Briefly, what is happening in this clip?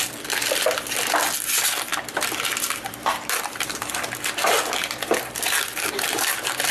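Foil-lined wrapper of a hockey card pack being torn open and crinkled by hand, an irregular crackling with sharp little snaps as the cards are pulled out.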